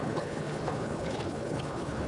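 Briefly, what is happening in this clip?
House cats meowing.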